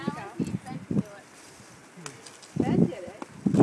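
Indistinct voices of people nearby talking, in short bursts with a quieter gap in the middle; the loudest burst comes near the end.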